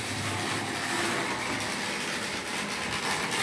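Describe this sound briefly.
Model train running on the layout's track: a steady mechanical rumble of motor and wheels on rail.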